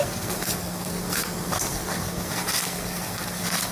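Fresh oyster mushroom clusters being torn apart by hand: soft, crisp tearing and snapping sounds, about ten at irregular intervals, over a faint steady hum.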